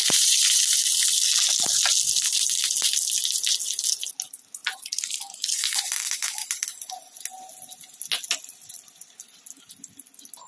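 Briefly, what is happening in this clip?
Hot oil in a small pan crackling and popping as the seeds and dal of a South Indian tempering fry.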